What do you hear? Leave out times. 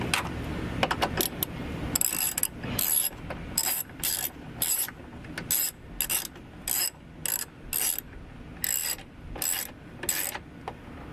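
Socket ratchet wrench with an extension clicking in runs of back-and-forth strokes as it tightens the screws that hold a tow mirror to a truck door.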